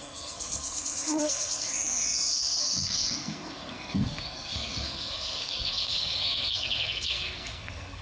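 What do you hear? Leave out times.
A songbird singing.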